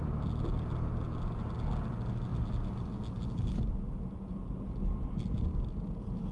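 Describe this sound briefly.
Fire engine siren wailing in long falling and rising sweeps.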